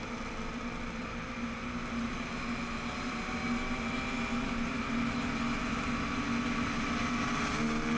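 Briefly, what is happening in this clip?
Yamaha YZ250F's single-cylinder four-stroke engine running while riding at speed on pavement, with wind on the microphone. The engine note holds steady.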